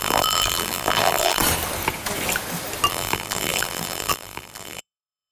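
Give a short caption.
Metal spoons clinking against soup bowls as several people eat at a shared table: scattered sharp clinks, some with a short ring.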